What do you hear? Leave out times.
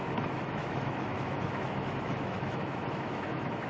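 Steady cab drone of a semi truck cruising on the highway: a low engine hum under tyre noise on the wet pavement.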